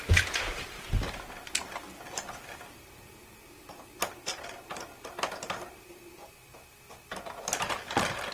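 Irregular clicks and taps of hard plastic as a Bruder toy plough attachment is handled and fitted against the front of a plastic toy Jeep, with a quieter pause partway through.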